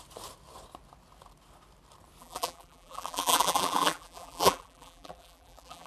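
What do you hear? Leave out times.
Blood pressure monitor's fabric arm cuff being wrapped on: cloth rustling.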